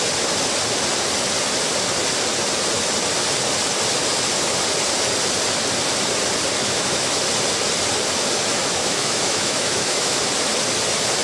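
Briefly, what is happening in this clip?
Small waterfall pouring over a ledge and splashing into a pool below: a steady, unchanging rush of falling water.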